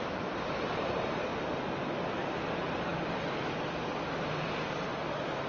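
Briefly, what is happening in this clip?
Jet airliner engines running, a steady rushing noise with a faint low hum underneath.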